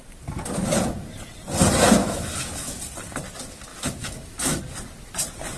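Hollow concrete blocks being handled and stacked: a scraping knock of block on block about one and a half seconds in, with a softer one before it and a few light clicks near the end.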